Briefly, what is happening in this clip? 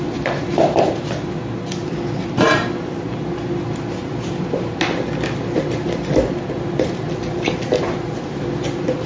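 Scattered light clinks and knocks of dishes and utensils on a kitchen counter around a stainless steel serving tray, with a faint steady hum underneath.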